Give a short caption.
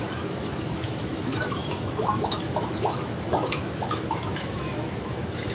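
Vinegar-eel culture poured slowly from a jug through a plastic funnel into a glass long-neck bottle, trickling and dripping steadily.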